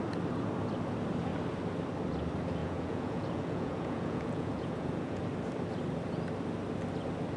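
Steady wind rushing over the microphone, with a low steady hum underneath.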